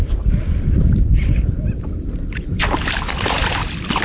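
Low rumble of wind on the microphone and water around the boat, with sharp splashes late on from a hooked speckled trout thrashing at the surface.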